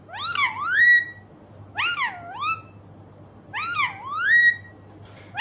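Pet rose-ringed parakeet (Indian ringneck) calling four times, each call sweeping up in pitch, dipping and rising again, with a pause of about a second between calls.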